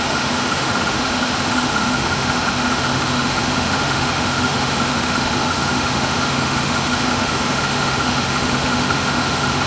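Car engine idling steadily: an even hum with a faint steady whine above it, unchanging throughout.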